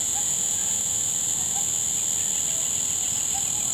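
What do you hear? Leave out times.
Loud, steady, high-pitched insect drone, as of forest cicadas.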